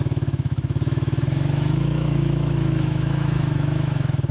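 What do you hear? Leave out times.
Motorcycle engine running steadily at low speed, with people's voices over it.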